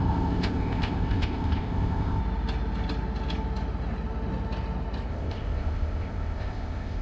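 Pakistan Railways GMCU-15 diesel locomotive running light, its engine droning steadily with a held whine over it and scattered clicks, slowly getting quieter as it moves away.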